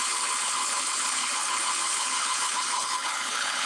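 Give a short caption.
Homemade metal band saw running, its blade cutting dry through steel bar stock with a steady mechanical whir.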